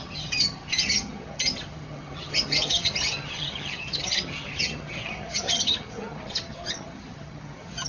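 Birds giving short, harsh, high-pitched squawks and chirps, many in quick succession at uneven intervals, busiest around two and a half and five and a half seconds in.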